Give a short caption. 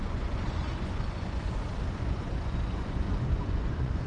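City street traffic.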